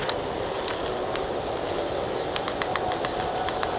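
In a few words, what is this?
birds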